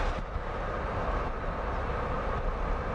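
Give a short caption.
Steady driving noise of a moving motor vehicle: a low rumble with an even hiss of road and engine noise.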